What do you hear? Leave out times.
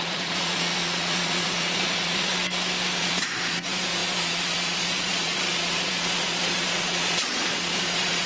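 SNX nVision contour edgebander running while a curved panel edge is banded.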